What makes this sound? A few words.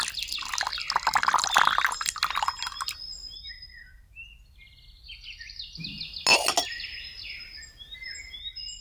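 rooster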